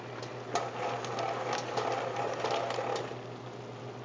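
Littleneck clam shells clicking and rattling against a stainless steel sauté pan as the pan of simmering clam sauce is worked, a rapid clatter from about a second in that dies away near the end over the sauce's low sizzle.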